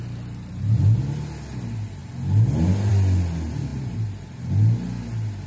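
Mazda MX-5 Miata's four-cylinder engine idling and revved three times, short blips about a second in and near the end with a longer rev in the middle, each rising and falling back to idle. The revs are run with an iForce throttle controller just plugged back in.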